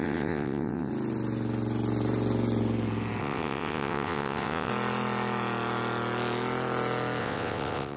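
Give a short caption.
1971 Dodge Charger's 400 cubic-inch big-block V8 held at high revs during burnouts, its pitch rising and falling, in several short clips cut one after another.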